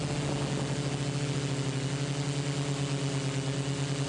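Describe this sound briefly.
Electric quadcopter's brushless motors and propellers humming steadily as heard from its onboard camera, with a fast, even pulsing beat.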